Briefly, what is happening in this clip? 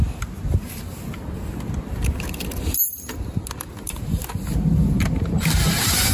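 Scattered metallic clicks and clinks from hand work on a Honda Today scooter's kick-start lever and its bolt.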